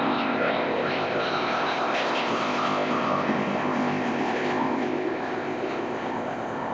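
Boeing 787 Dreamliner's GEnx jet engines on landing approach, passing low overhead: a loud, steady jet roar with a faint whine that glides slowly down in pitch.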